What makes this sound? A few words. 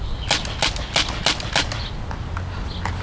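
toy gun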